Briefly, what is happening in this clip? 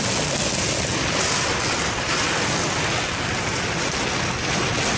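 Torrential rain beating on a car's windshield and roof, heard from inside the car as a dense, steady noise.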